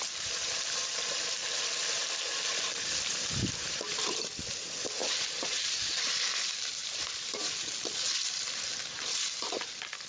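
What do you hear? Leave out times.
Goat liver sizzling as it fries in a large metal wok, stirred with a perforated metal skimmer that scrapes and clicks against the pan.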